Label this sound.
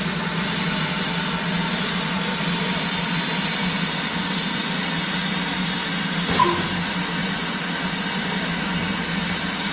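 steam locomotive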